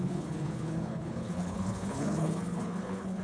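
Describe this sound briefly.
Engines of several old saloon race cars running hard at high revs as they race in a group.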